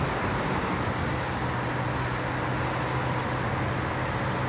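Steady motor-vehicle hum, most likely a race motorbike engine running behind the riders, under a continuous wash of outdoor road noise.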